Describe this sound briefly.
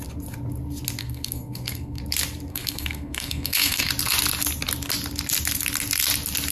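Foil wrapper of a chocolate bar crinkling and tearing as it is unwrapped by hand.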